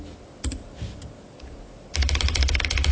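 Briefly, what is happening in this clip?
Fast typing on a custom Ikki68 R2 mechanical keyboard with stock Boba U4T 'thocky' tactile switches, aluminium plate with silicone plate foam, and ABS keycaps. A few scattered clicks first.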